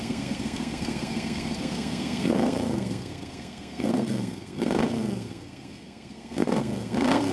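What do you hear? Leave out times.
Roush Racing 392 small-block V8 of a Superformance Cobra replica, heard through its side-exit exhaust.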